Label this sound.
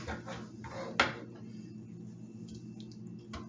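cooking pot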